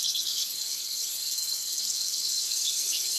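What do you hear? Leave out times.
Loud, steady, high-pitched chorus of forest insects such as cicadas or crickets.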